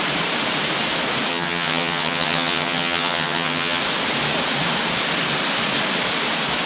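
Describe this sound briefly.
Minoo Falls, a waterfall of about 33 m, pouring into its plunge pool: a steady, unbroken rush of falling water.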